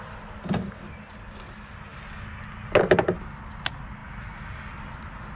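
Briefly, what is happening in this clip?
Handling noise of cutting and breaking a dead rooster's leg at the joint on a plastic truck bed liner.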